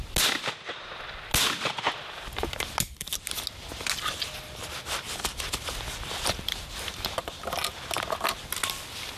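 Two shots from a 12-bore Fausti side-by-side shotgun, a little over a second apart, loaded with light game cartridges of No. 6 shot. They are followed by a run of metallic clicks and knocks as the gun is broken open and reloaded.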